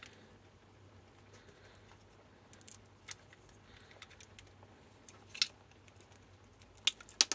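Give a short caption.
Irregular small clicks and ticks of plastic and metal as a hot-glued inline blade-fuse holder is pried open with pliers.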